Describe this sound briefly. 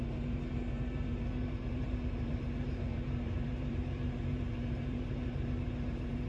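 Air Tractor crop-dusting plane's engine and propeller running steadily at taxi power, heard from inside the cockpit: a loud, even drone with one constant pitch over a deep rumble.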